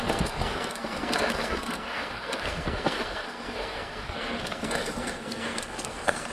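Hardtail mountain bike (Specialized Rockhopper) riding along a dirt trail: tyres rolling and crunching over the ground, with irregular knocks and rattles from the bike jolting over bumps, under a low rumble of wind on the microphone.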